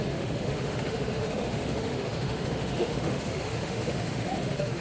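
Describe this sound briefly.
Busy market crowd chatter, many voices blending into a steady din, over a steady mechanical hum.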